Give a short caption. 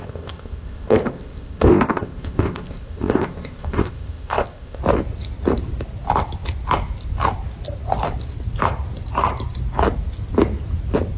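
Close-up crunching and chewing of a hard, chalky green slab sold as a 'glaze tile'.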